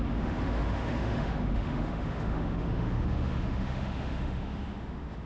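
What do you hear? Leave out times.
City street traffic, with a bus engine running close by and road vehicles passing.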